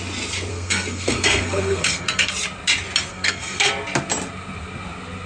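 Metal utensils clinking and scraping against a frying pan and a ceramic serving plate: a run of sharp knocks and scrapes that stops about four seconds in, leaving a low steady hum.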